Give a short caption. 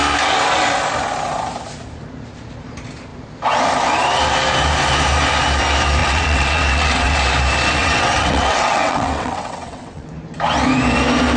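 Electric fillet knife running in three bursts.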